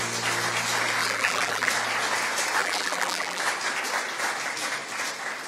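Audience applauding, a dense patter of hand claps that thins out and fades away near the end.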